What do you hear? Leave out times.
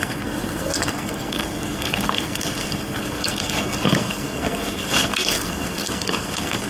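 Long-tailed macaque troop at close range: a steady background wash with scattered sharp taps and knocks, and a few short squeaky calls.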